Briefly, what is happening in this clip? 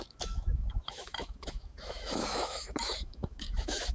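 Close-miked eating: wooden chopsticks click and scrape against a ceramic bowl as rice is pushed into the mouth from the rim, with chewing and mouth sounds. Several louder noisy bursts come as he sucks food in from the bowl.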